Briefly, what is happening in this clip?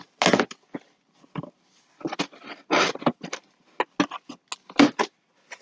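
Packing tape being peeled off a cardboard shipping box in a series of short ripping strokes, with the cardboard scraped and rustled between them.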